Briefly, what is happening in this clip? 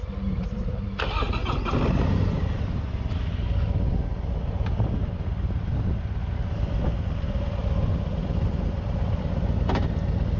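Harley-Davidson Milwaukee-Eight 117 V-twin motorcycle engine running under way with a rapid low beat.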